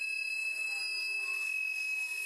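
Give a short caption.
Steel wheels of a freight train's covered hopper cars squealing as they roll through a curve in the track: a steady, high-pitched squeal of several pitches that come and go as the cars pass.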